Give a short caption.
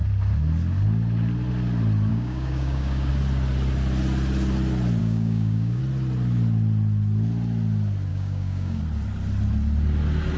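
UAZ off-roader's engine running steadily under load while wading through swamp mud.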